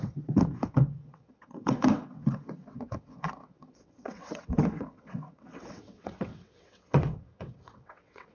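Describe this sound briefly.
Handling noises.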